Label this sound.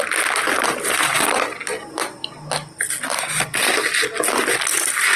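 raw rice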